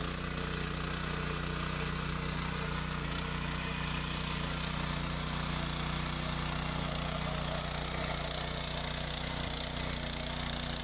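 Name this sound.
power tiller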